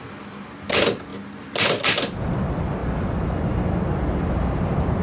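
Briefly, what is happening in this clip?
A sharp double click.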